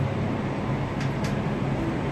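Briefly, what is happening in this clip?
Guangri machine-room-less elevator car riding up with a steady low hum.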